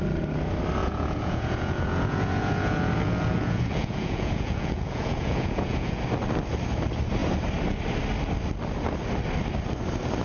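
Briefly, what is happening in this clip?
Yamaha MT-07's parallel-twin engine accelerating at highway speed, its pitch climbing in several rising sweeps as it pulls up through the gears, under heavy wind noise on the microphone.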